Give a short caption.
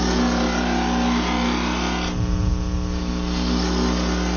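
Wood lathe running with a steady electric hum, with two long stretches of rough, intermittent scraping and knocking noise over it.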